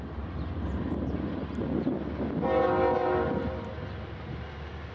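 Air horn of a diesel freight locomotive, a CSX GE ES44AH, sounding one blast about a second long in the middle, over the steady low rumble of the approaching locomotives.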